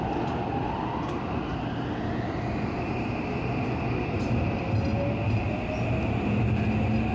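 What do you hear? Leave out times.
Toei 5500-series subway train pulling away from a station and accelerating into the tunnel, heard from behind the cab.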